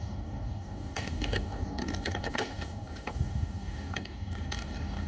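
Irregular hard plastic clicks and taps from handling a toy car and its clear plastic packaging tray, the sharpest about two seconds in, over a low steady hum.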